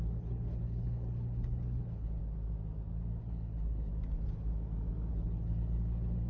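Steady low rumble of a car driving along a city road: engine and road noise holding one even drone, which cuts off abruptly near the end.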